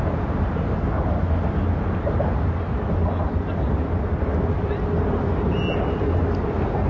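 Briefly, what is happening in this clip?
Open-air ambience at a soccer field: a steady low background rumble, with faint distant shouts from players on the pitch.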